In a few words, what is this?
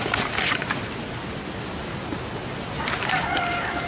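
rooster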